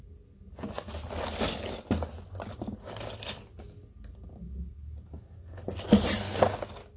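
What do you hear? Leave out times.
A Lego set's packaging being opened by hand: irregular tearing, crinkling and scraping of cardboard and plastic bags, with a few sharp clicks.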